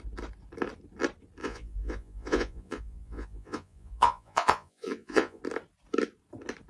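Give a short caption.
Lumps of white chalk being bitten and chewed.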